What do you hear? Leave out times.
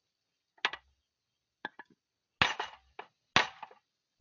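Repeated hammer blows on the bent steel handlebar frame of a Quick E85 hand tractor, which is being straightened after the tractor overturned.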